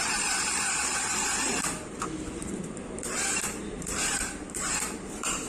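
Small toy RC-car drive motor whirring steadily for about the first two seconds as the Lego plane drives across the floor, then a string of sharp clicks and taps, the loudest near the end.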